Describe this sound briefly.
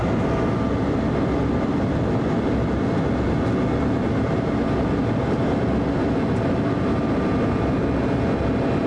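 Cabin noise of a Bombardier CRJ-200 in its climb after take-off, heard from a window seat: a steady rush of airflow and its two rear-mounted General Electric CF34 turbofans.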